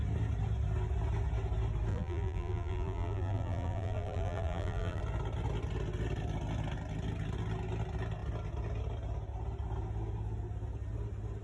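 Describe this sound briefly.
A 2009 Pontiac G8 GT's 6.0-litre V8, fitted with an aftermarket TSP camshaft, idling steadily.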